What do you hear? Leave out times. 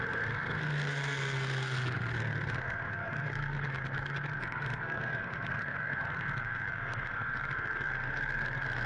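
Leyland tractor's diesel engine working hard under full load in a tractor pull, heard right beside its open vertical exhaust stack.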